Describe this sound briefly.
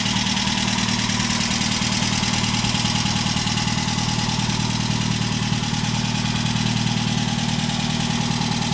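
1955 Nash Metropolitan's Austin-built four-cylinder engine idling steadily, slowly fading a little.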